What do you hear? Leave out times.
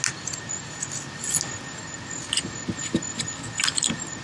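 Tape being picked and peeled off cardboard.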